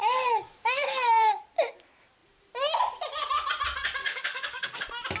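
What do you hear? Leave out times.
An eleven-month-old baby laughing in a fit of high-pitched, repeated bursts of laughter and giggles.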